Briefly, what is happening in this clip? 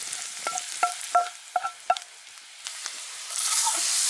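Butter and chopped garlic sizzling in a frying pan over a small wood-burning folding stove: a steady frying hiss.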